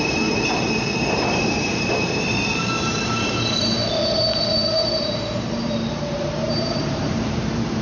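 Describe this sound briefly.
New York City Subway R160B train with Alstom propulsion moving along the track, its steel wheels rumbling under a high, steady wheel squeal.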